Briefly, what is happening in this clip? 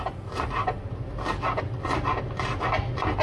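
Kitchen knife chopping red onion on a cutting board.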